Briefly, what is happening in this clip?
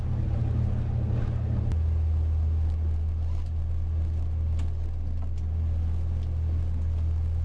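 Boat engine running as a steady low drone, heard inside the pilothouse cabin.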